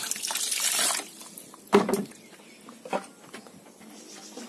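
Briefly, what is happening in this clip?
Water splashing in a basin as fresh fish are rinsed for the last time.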